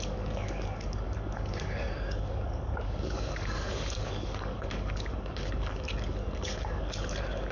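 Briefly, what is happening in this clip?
Close-up eating sounds: chewing with wet mouth clicks, and fingers mixing rice and omelette curry on a plate. Many small sharp clicks run throughout over a steady low hum.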